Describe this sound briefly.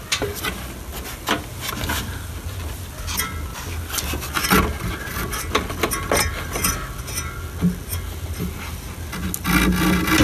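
Handling noises as an RV furnace's blower motor and its plastic housing are worked loose by hand: scattered clicks, taps and plastic and metal rubbing.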